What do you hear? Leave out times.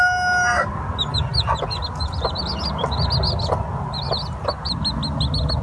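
Newly hatched chicks peeping in quick runs of short, high cheeps, with broody hens clucking low around them.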